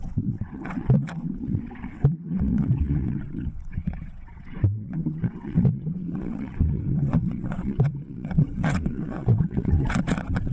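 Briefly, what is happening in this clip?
Muffled underwater sound from a camera held under the sea surface: water moving and gurgling around the camera housing, with irregular sharp clicks and knocks.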